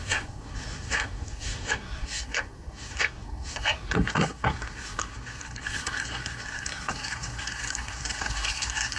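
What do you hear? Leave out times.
Clicks and knocks as the drain plug of a Jeep Grand Cherokee's oil pan is worked loose.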